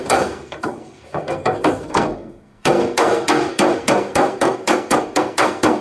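Hammer blows on a car's sheet-metal body panel, sharp metallic strikes with a short ring. The strikes come unevenly at first, stop briefly near the middle, then resume at a steady pace of about three a second.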